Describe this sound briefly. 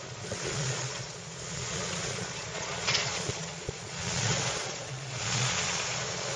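Jeep Wrangler TJ's engine running steadily at low revs as it crawls through mud ruts, with wind buffeting the microphone in swells.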